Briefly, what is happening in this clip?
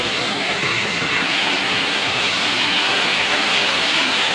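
Waterfall torrent of white water crashing over rocks, a steady loud rushing noise that holds even throughout.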